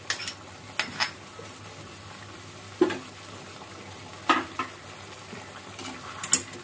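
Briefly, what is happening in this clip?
Metal spoon and slotted spatula clinking and scraping against an aluminium kadhai while chicken korma is stirred, over a steady faint sizzle of the chicken frying in its masala and oil.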